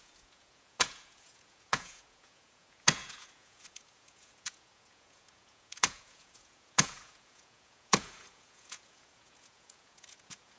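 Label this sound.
hatchet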